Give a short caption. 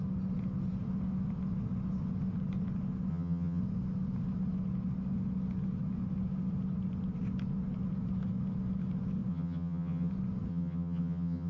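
Scania P-380 dump truck's diesel engine running at a steady highway cruise, heard inside the cab as a constant low drone with tyre and road noise.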